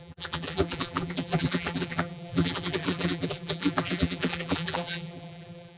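Typing on a computer keyboard: a quick run of key clicks starting about half a second in, with a brief pause about midway, stopping about a second before the end.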